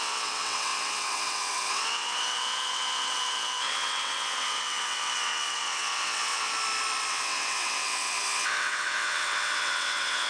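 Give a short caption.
Electric random orbital sander running with a steady whine as its disc sands the steel hatchet head.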